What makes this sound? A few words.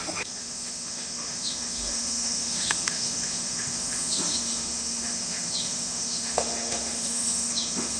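insects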